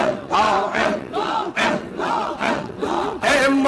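Men chanting zikir together, a short forceful syllable repeated about twice a second in a driving rhythm, amplified through microphones with the crowd joining in. Near the end a lead voice starts a held sung line.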